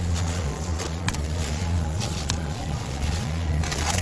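A dry sand-cement chunk crumbling in the hand, with grit and dust falling into a tub and a few sharp crunches, over a steady low rumble.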